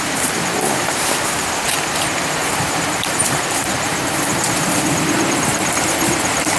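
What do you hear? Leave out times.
A horse cantering on turf.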